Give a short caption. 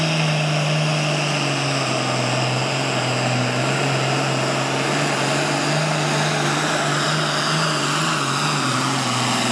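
Turbocharged diesel engine of an International super farm pulling tractor at full throttle, dragging a weight-transfer sled down the track. The engine note climbs as it launches, holds steady under load.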